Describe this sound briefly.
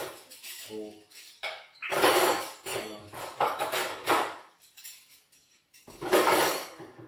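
Dishes and cutlery clattering and clinking in several separate bursts as a dishwasher is emptied and things are put away in a kitchen drawer.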